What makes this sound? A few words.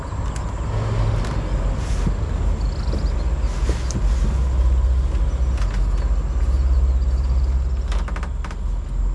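outboard motor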